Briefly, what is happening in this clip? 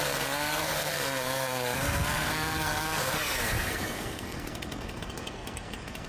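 Chainsaw running at high revs.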